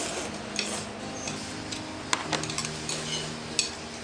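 Scattered clinks and taps of metal chopsticks and spoons against ceramic bowls and steel cups as several people eat noodles at the table, over a steady low hum.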